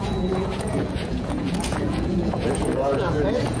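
Indistinct talking, loudest past the middle, over scattered sharp clicks of footsteps on a hard floor.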